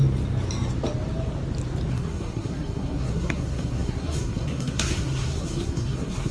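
Eating sounds: a metal spoon tapping in a bowl of noodle soup with a few short clicks and soft liquid sounds, the busiest just past the middle, over a steady low hum.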